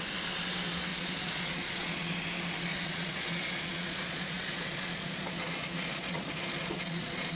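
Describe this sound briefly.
Two-foot gauge steam locomotive hissing steadily.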